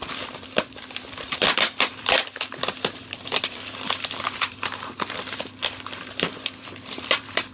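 Packing material crinkled and torn by hand as a mailed package of VHS tapes is unwrapped: irregular crackles and rustles, with a burst of sharper snaps about two seconds in.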